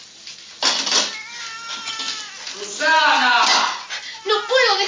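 A baby crying in high-pitched, wavering wails that start about two and a half seconds in and grow louder towards the end, after a brief noise about half a second in.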